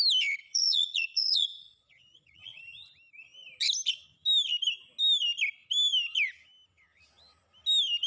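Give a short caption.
Oriental magpie-robin singing: loud phrases of varied whistles and down-slurred notes, delivered in bursts with short pauses between them.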